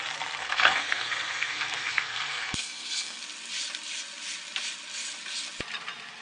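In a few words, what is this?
frying pan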